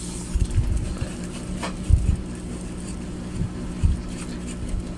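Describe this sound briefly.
A steady low electrical hum runs under several dull thumps and light clicks from handling and working over an amplifier's circuit board.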